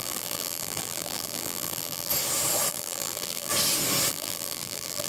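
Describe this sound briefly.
Intermodal container freight wagons rolling past close by: a steady din of steel wheels on rail, with high, squealing tones from the wheels.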